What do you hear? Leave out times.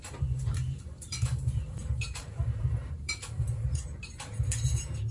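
Scattered light clicks and clinks of a steel bill hook blade knocking against its bamboo handle as it is fitted by hand, over an uneven, pulsing low rumble.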